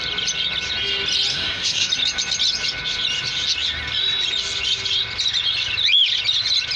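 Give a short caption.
Many caged cockatiels and other small parrots chirping and chattering together in a dense, continuous chorus.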